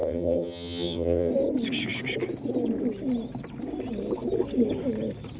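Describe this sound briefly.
A flock of domestic pigeons in a loft cooing continuously.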